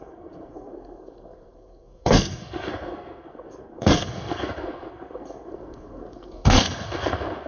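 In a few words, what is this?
rifle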